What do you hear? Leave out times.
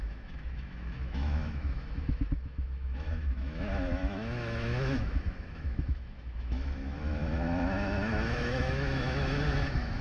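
Motocross bike engine ridden hard, heard close up from the bike itself.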